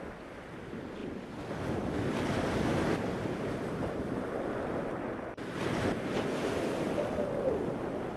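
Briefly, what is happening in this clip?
Wind buffeting the microphone over rushing ocean surf and breaking waves, swelling and easing in surges.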